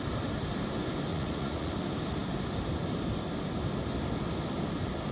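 Ocean surf breaking and washing up a sand beach, a steady rushing noise with no distinct strokes.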